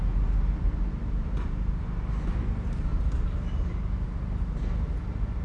Oliphant St, Poplar, London, UK - RHG #2.1
Recorded with a pair of DPA 4060s and a Marantz PMD661.